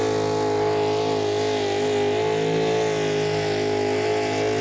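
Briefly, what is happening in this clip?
Diesel pickup truck engine held at high revs under full load while pulling the sled, loud and steady.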